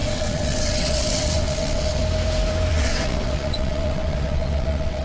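Car driving along a city road, heard from inside the cabin: steady engine and tyre rumble with a constant whine over it.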